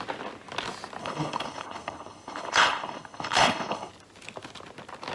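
Cardboard door of a Kinder advent calendar being pushed in and torn open along its perforation: light rustling of the box with two sharp cracks a little under a second apart.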